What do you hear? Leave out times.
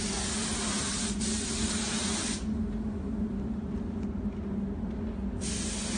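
Compressed-air paint spray gun hissing in three bursts as the trigger is pulled, laying down the first coat of paint on a car body.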